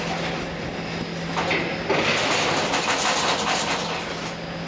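Container crane machinery running over a ship's hold: a steady electric hum, then from about two seconds in a stretch of metallic rattling and clanking lasting about two seconds.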